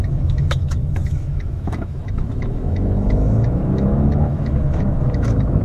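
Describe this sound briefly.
Fiat Panda 4x4 on the move, heard from inside the cabin: a steady low engine and road rumble.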